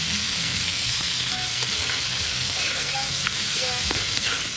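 Crabs sizzling as they are sautéed in hot oil in a large wok, a steady frying hiss with scattered crackles.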